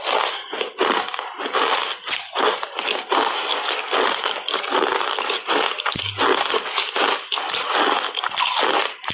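Close-up crunching and chewing of hard frozen cola ice coated thickly in matcha powder, with irregular crunches several times a second as the ice breaks between the teeth.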